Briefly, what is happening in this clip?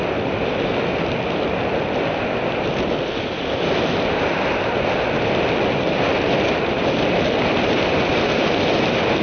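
Steady rush of wind over the microphone during a fast downhill run on a paved road, with rolling noise on the rough asphalt, growing louder as the speed builds.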